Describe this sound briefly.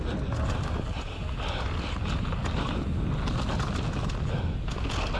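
Downhill mountain bike descending a rough dirt trail at speed: tyres running over dirt, rocks and roots and the bike rattling with many short knocks, over a steady low rumble of wind buffeting the action-camera microphone.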